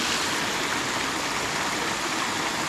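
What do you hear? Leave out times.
Water rushing steadily over piled rocks, a small cascade of white water spilling into a river.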